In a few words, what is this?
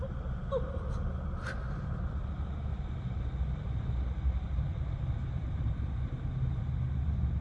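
rumble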